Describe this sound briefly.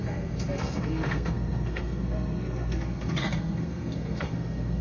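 Steady low hum with faint, indistinct voices and scattered clicks and knocks.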